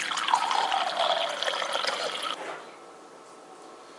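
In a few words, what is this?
water dispenser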